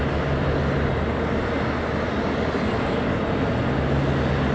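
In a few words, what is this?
jet airliner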